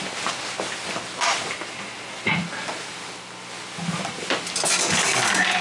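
Handling noise as a player sits down with an electric guitar plugged into an amp: scattered knocks and clicks, the sharpest about one and a half seconds in, and rustling near the end. A low steady hum from the powered-up guitar amp runs underneath.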